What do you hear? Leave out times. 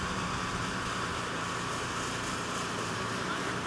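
Steady outdoor traffic hum with a vehicle passing nearby.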